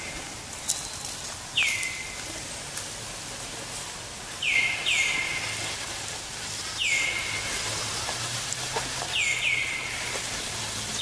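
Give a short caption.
A bird calling over and over.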